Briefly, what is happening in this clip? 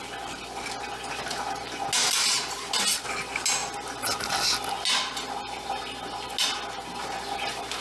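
Metal kitchen tongs clinking and scraping against a steel pot and a plastic colander as boiled dumplings are lifted out, with irregular clatters of kitchenware.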